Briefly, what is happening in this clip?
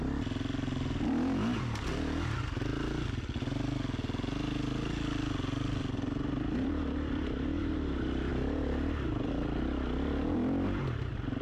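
KTM enduro dirt bike engine running under load on a trail ride, its pitch rising and falling constantly as the throttle is worked.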